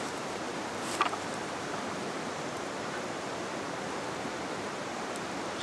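A river rushing steadily close by, with one brief sharp click about a second in.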